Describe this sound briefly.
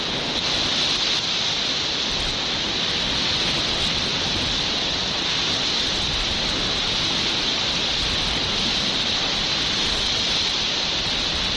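Loud, steady rushing of class 4 creek whitewater at about 500 cfs, heard up close from a kayak running the rapids.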